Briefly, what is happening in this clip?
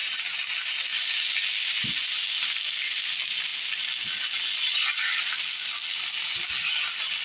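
Sliced potatoes sizzling in hot oil in a skillet while a slotted spatula turns them, scraping and knocking against the pan.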